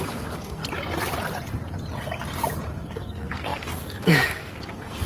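Kayak paddle working the water: a steady low wash of water and wind, with one loud paddle stroke about four seconds in, a short plunk that falls in pitch.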